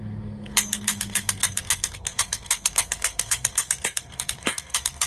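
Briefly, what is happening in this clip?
Replica cap revolver's mechanism clicking.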